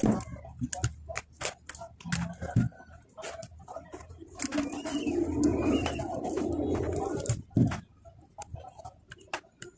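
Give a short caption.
Faux pearl beads clicking and knocking against one another as the beaded bag is handled and its fishing line is threaded and tied. The clicks come scattered and uneven.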